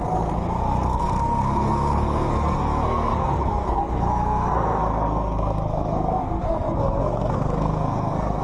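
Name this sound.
go-kart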